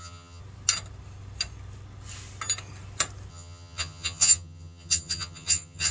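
Steel open-end wrench clinking and clicking against the caging-bolt nut and housing of a truck's spring brake chamber as the bolt is tightened to compress the brake spring: a dozen or so irregular sharp metal clicks over a steady low hum.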